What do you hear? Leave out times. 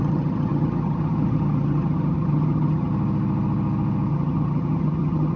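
2016 Shelby GT350's 5.2-litre flat-plane-crank V8 with long-tube headers and straight pipes, running loud under way.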